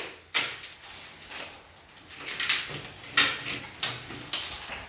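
Door frame being dismantled by hand: a string of irregular rattles, scrapes and knocks as the white frame pieces are pried loose and pulled out of the doorway.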